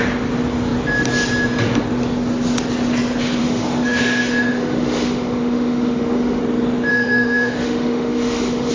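Steady low electrical hum with a short high beep about every three seconds, and faint soft swishes of hands working styling product through wet hair.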